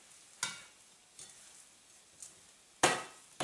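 Wooden spoon knocking and scraping against the side of a bowl while stirring a mashed potato mixture: about six separate knocks, the loudest a little after two and a half seconds in.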